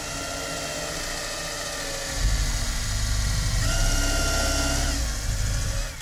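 Cordless drill with a countersink bit boring a pilot hole through the end of a plywood shelf into the upright. The motor winds up to a steady whine, loads up and gets louder as the bit cuts into the wood about two and a half seconds in, shifts pitch briefly, then stops about a second before the end.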